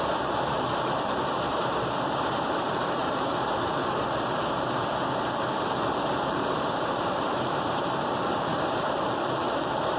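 Creek water rushing steadily through a gap in a beaver dam, pouring down as a small white-water cascade.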